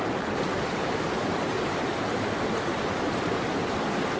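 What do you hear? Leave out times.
A creek flowing, an even rushing of water.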